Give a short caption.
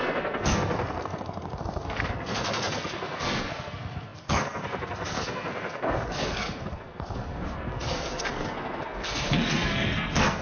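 Gunfire.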